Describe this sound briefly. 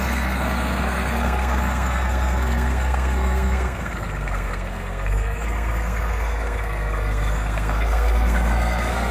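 Caterpillar 12G motor grader's diesel engine idling steadily, low and even.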